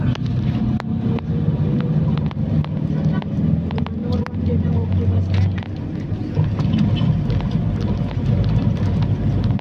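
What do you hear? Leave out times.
A road vehicle driving at a steady speed, heard from inside: a continuous low engine hum and road noise, with scattered clicks and rattles.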